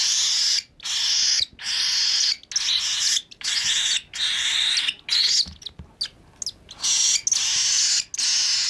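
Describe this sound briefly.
Three-week-old cockatiel chicks food-begging while being hand-fed.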